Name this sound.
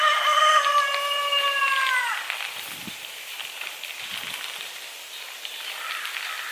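rooster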